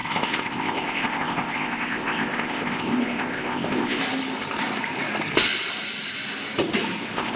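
Semi-automatic liquid filling machine dispensing liquid, a steady rush of flowing liquid. A sudden loud hiss starts about five seconds in and fades over about a second, with a few short clicks.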